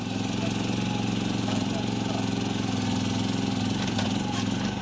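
Small engine of a mini tracked excavator running steadily while its hydraulic arm digs into soil.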